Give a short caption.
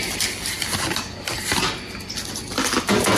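Potting soil being scooped and sprinkled into a plastic planter tray, with scratchy rustling and light plastic clicks in uneven spurts.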